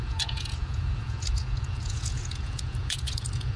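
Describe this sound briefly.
Scattered light clicks and clinks from the broken pieces of a train-crushed flip phone (cracked plastic casing, shattered glass, loose circuit board) being handled in the hand, over a steady low rumble.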